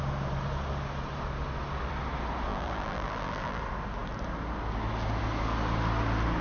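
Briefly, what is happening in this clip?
Cars driving past: steady engine and tyre noise.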